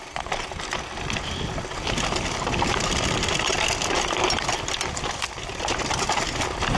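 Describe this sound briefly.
Mountain bike riding fast down a rough dirt singletrack.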